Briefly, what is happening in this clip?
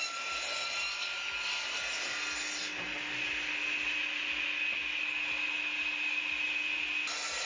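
A pendulum crosscut saw running and making two long crosscuts through spruce construction planks.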